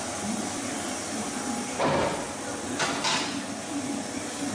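Komori offset printing press with its quick-clamp plate cylinder mechanism: a heavy metallic clunk about two seconds in and a sharper clack about a second later, over a steady machine hum.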